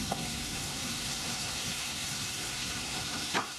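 Beef and onion sizzling steadily in hot olive oil in a sauté pan, with sharp knocks of a spatula against the pan about half a second in and again near the end.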